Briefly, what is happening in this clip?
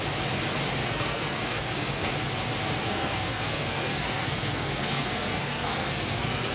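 Steady machinery din of a shipboard fish-processing line: conveyors and processing machines running with a constant low hum and a faint steady whine.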